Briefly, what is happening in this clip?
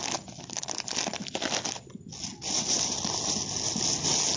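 Plastic bags crinkling and rustling as a hand rummages in a white carrier bag and pulls out a smaller clear plastic bag of bread buns.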